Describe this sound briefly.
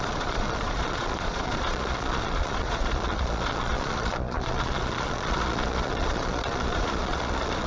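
Steady noise of a car driving on a rain-soaked road, heard from inside the cabin: tyres hissing on the wet surface, with the engine running underneath.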